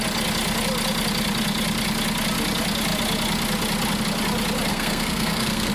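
Vehicle engine idling close by, a loud, steady running rumble.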